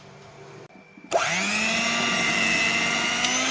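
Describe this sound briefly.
Electric blender motor starting up, its whine rising in pitch.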